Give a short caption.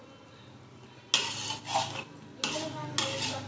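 Metal spatula scraping and knocking against a metal wok as fried noodles are stir-fried and tossed. The strokes come in short bursts with pauses between them.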